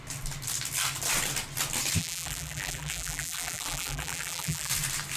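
Glossy Topps Chrome trading cards being flipped through by hand, each card sliding off the stack with a short rustle, about two to three a second. A steady low hum runs underneath.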